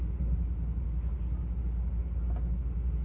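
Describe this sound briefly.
Vande Bharat Express train running steadily along the track: a loud, even low rumble.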